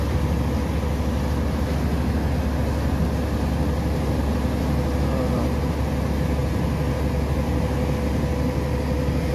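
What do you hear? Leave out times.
A boat's engine running steadily under way, heard on board, a constant low rumble with a steady hum above it and the hiss of water churned up in the wake.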